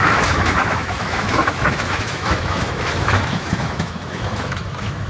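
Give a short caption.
Caterpillar excavator engine running under load while its bucket tears at a corrugated metal roof.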